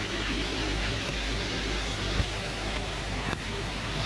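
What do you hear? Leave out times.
Steady electrical mains hum with its overtones, over a hiss of recording noise.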